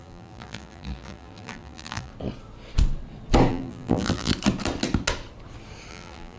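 Kitchen scissors snipping at a lobster tail shell with small clicks, then a heavy cleaver chopping through the tail onto a plastic cutting board: two heavy thuds about two and a half seconds in, followed by a quick run of sharp cracks and knocks.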